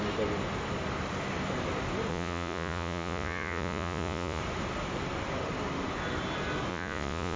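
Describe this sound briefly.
Steady background hum of road traffic with scattered, indistinct voices of people nearby.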